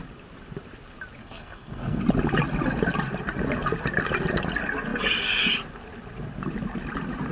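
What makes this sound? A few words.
water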